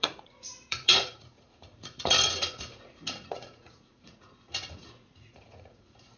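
Scattered clinks and knocks of kitchen dishes and utensils being handled, a few sharp strikes with short pauses between.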